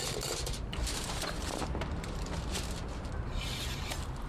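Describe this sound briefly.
Scattered clicks, scrapes and crinkles of metal tongs and a knife working through a spit-roasted whole lamb on aluminium foil, over a steady low hum.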